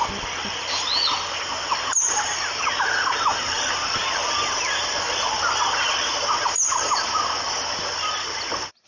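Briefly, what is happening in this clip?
Wetland ambience: several birds calling over a steady high insect drone.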